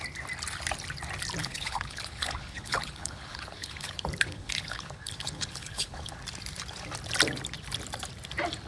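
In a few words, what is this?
water splashing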